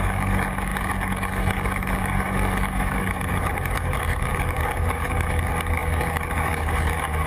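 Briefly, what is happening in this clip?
Quad bike engine running on a dirt track, a steady low engine note that shifts in pitch a couple of times.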